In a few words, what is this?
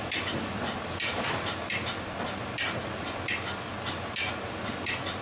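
ticking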